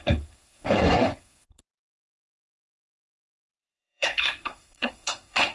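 Clicks, knocks and a brief scraping rub from handling the plastic case of a small portable black-and-white TV during disassembly: two clicks, a half-second scrape about half a second in, then a quick run of about eight clicks and knocks near the end.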